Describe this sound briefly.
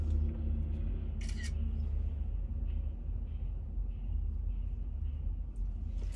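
Steady low rumble inside a car's cabin.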